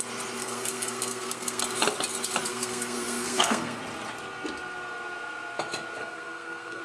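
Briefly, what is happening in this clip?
G704 mill-drill running with a drill bit cutting into a steel plate.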